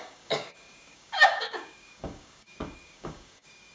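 A person's short vocal sounds, about five brief bursts of breath and voice with pauses between them, the longest about one and a half seconds in.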